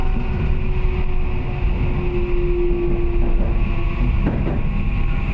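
Toei Type 5500 subway train running, heard on board: a steady rumble of the wheels on the rails under a steady hum. There is a brief knock about four and a half seconds in.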